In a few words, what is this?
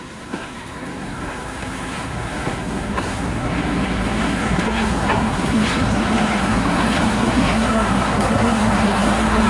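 train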